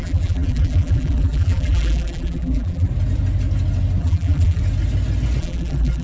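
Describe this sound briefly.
Freshly rebuilt Chevrolet 454 big-block V8 running loudly with no air cleaner fitted.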